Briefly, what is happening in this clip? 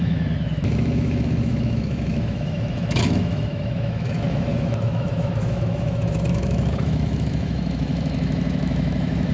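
Harley-Davidson Street Glide's V-twin engine running as the motorcycle rides along the road, with wind and road noise.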